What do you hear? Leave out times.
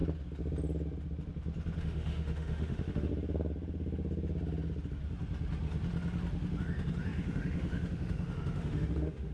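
Kawasaki Ninja 250 FI parallel-twin engine idling steadily and crawling along in stop-and-go traffic, with other motorcycles' engines running close by.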